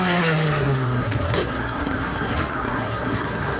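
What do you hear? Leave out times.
Race car engine running hard at high revs.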